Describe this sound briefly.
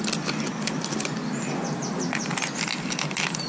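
Metal lures, spinners and spinnerbaits clinking and clicking irregularly as they are handled and dropped into a plastic tackle box.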